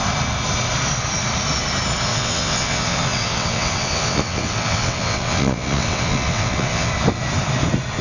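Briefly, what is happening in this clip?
Avro Vulcan's Rolls-Royce Olympus turbojets running on a ground run.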